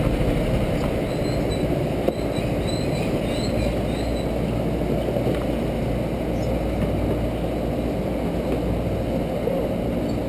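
Steady hum of go-karts running on an indoor kart track, with a few faint high chirps between about a half and four and a half seconds in.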